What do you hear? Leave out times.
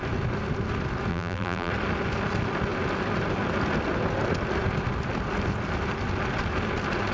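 Bicycle tyres humming on a paved path as the bike rolls steadily along, a continuous even rolling noise with some faint steady tones in it.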